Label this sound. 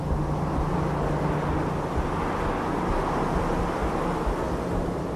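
rumble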